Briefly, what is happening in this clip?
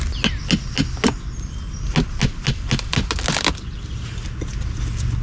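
Axe chopping wood on a stump chopping block.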